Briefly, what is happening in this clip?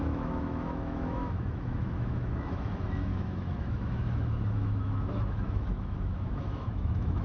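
A Triumph TR7 race car's engine heard from on board at speed, with road noise.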